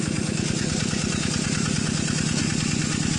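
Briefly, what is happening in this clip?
A small engine running steadily at idle, a fast, even chugging.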